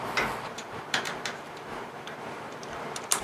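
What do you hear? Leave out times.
The aluminium gantry of a FoxAlien CL-4x4 CNC machine being knocked into its tight Y-axis rails through a block of wood.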